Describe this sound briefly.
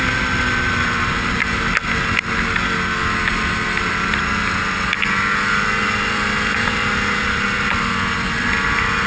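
Ski-Doo snowmobile engine running steadily under way, its pitch rising and falling gently with the throttle, with scattered sharp clicks.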